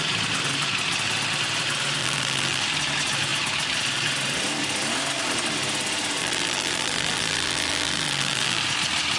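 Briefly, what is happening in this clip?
Two-stroke triple snowmobile engine of about 1200 cc, running steadily at idle through three chrome expansion-chamber pipes.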